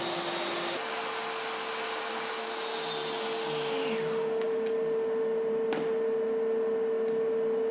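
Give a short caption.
Bench table saw running steadily while a sled carries a clamped plywood piece through an angled crosscut.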